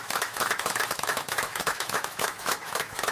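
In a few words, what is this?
applause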